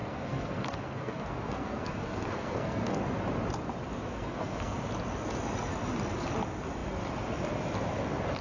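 Steady city street noise of road traffic, with faint clicks of horses' hooves walking on the paving.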